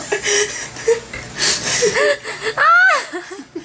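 Helpless, breathless laughter: wheezing gasps in short bursts, with a high squealing whine that rises and falls about three seconds in.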